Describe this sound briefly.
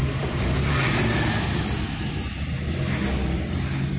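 Car engine and road noise heard from inside a moving car's cabin, a steady low hum.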